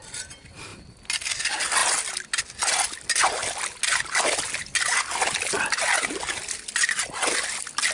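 Shallow seawater and mud splashing and sloshing in quick, irregular strokes as a hand hoe digs into a flooded tidal flat; it starts about a second in and keeps going.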